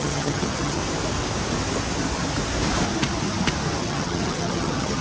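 Steady rushing noise of water, even and unbroken, with a couple of faint ticks a little past the middle.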